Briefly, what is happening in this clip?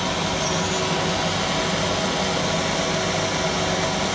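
Fiber laser marking machine running while it engraves an aluminium plate.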